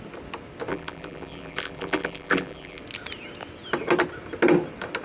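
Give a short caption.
Ratchet handle driving a T27 Torx bit, clicking irregularly as the door latch bolts are tightened, with a few sharper clicks.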